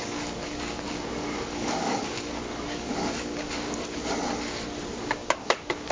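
Fresh Parmesan being grated on a small handheld grater, the cheese scraping over the metal teeth. There is a steady hum underneath, and a few sharp clicks about five and a half seconds in.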